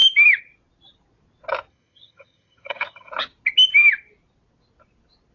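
Sooty-headed bulbul (kutilang) calling: two loud, short whistled phrases that end on a falling note, one right at the start and one about four seconds in, with harsher chattering notes in between.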